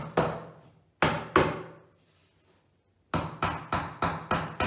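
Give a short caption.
Hammer striking the particleboard panels of a flat-pack IKEA Malm drawer, knocking its glued joints together: a few blows at a time.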